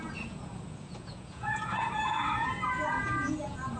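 A rooster crowing faintly once, a single call of about two seconds starting about one and a half seconds in, after a brief fainter call at the start.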